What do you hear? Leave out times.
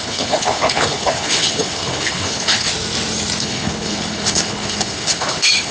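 Light kitchen clatter: a few small knocks and taps as a mug and utensils are handled on a concrete counter.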